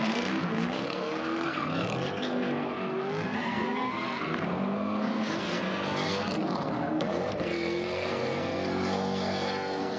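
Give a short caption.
Cars spinning donuts, engines revving hard with tires screeching.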